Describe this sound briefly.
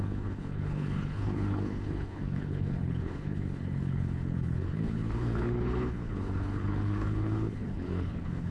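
Suzuki Gixxer 150 Fi's single-cylinder engine running under way. Its note rises and falls with throttle and gear changes.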